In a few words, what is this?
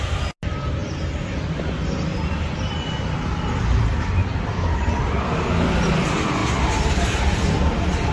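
background noise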